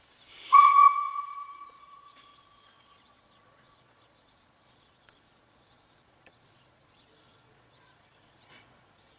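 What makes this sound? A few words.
whistle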